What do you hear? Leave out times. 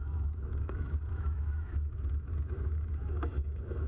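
City road traffic in a slow crawl, with a heavy, steady low rumble of engines and movement.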